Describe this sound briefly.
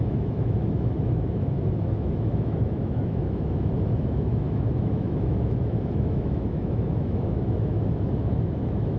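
Steady cabin roar inside an Embraer E-170 climbing after takeoff: its two GE CF34-8E5 turbofan engines and the rush of air past the fuselage, even and unbroken, heard from a window seat by the wing.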